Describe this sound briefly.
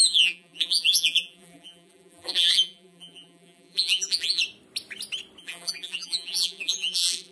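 European goldfinch singing: phrases of quick twittering chirps and trills separated by short pauses.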